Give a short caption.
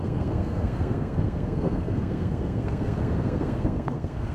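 Steady wind rumble on the microphone of a camera suction-mounted to a moving car, mixed with the car's road and tyre noise.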